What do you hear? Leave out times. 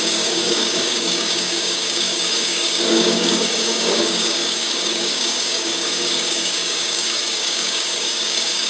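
Artificial rain in a paludarium: water from an overhead rain bar streaming down and splashing onto the plants, rocks and water below.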